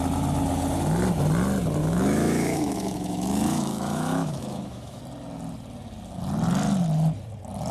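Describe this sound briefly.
Formula Offroad buggy's engine running at a steady pitch.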